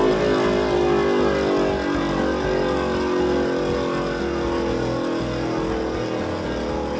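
A Beyblade Burst top on the jagged Ds (Destroy) attack driver spinning and travelling around the stadium floor, giving a steady whirring hum that slowly falls in pitch as the top loses spin.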